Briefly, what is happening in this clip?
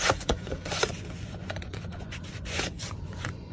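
A stack of small cardstock cards handled and fanned apart, the cards sliding and flicking against each other in a series of short, uneven papery scrapes.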